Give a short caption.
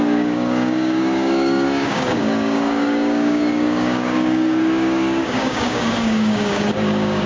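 Alfa Romeo race car engine under hard acceleration on track.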